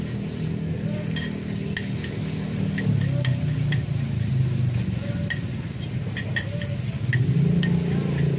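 Chicken pieces sizzling in oil on a hot pepper-rice iron plate over a gas burner, with metal tongs clicking and scraping against the plate every second or so, over a low hum.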